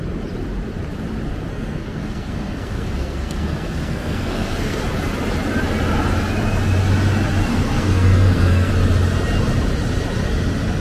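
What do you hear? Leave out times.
Traffic on rain-wet city streets: a steady wash of passing vehicles and tyre noise.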